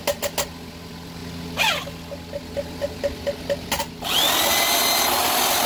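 Rapid, even ticking for about a second and a half, then a single knock. About four seconds in, a handheld electric grinder switches on, spins up with a rising whine, and runs steadily with a high whirr.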